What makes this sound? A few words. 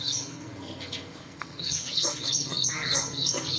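dog lapping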